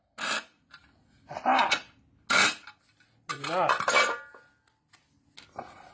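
About six separate metallic clinks and knocks as steel mower parts and tools are handled: the blade disc, bolts and impact-wrench sockets set down and picked up on concrete.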